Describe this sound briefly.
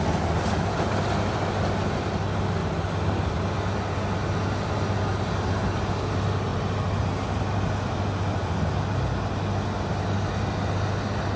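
Kubota DC-70 combine harvester's diesel engine running steadily under load while it cuts rice in wet mud.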